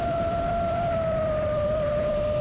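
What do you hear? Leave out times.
5-inch FPV racing quadcopter's brushless motors and props (2207 motors, 2650 kV) heard from the onboard camera in flight: a steady high whine that sags slightly in pitch now and then, over a continuous rush of air noise.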